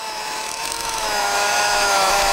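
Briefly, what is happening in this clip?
Electric hand mixer running, its twin beaters whipping stiff chocolate ganache in a glass bowl.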